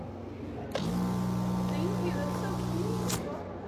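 Electric balloon inflator running for about two seconds, filling a white 350 twisting balloon. It is a steady hum with a rush of air, starting and cutting off abruptly.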